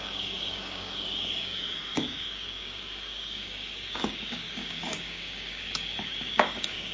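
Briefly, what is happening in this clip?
Butane-fired soldering iron burning with a steady high hiss.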